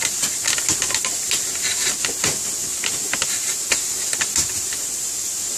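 A string of irregular sharp clicks and taps, bunched in the first second and a half, with the loudest single click a little past the middle, over a faint steady high whine.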